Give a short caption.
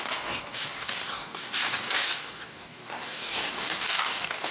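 Footsteps and an irregular run of clicks, knocks and rattles as a house's front door is opened and walked through.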